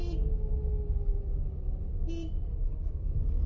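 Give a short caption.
Street traffic: a steady low engine and road rumble.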